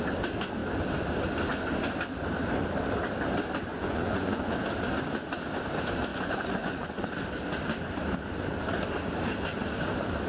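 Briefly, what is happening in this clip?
Passenger train carriages rolling on the rails: a steady rumble and rattle of wheels on track, with scattered clicks from the rail joints, heard at an open carriage window.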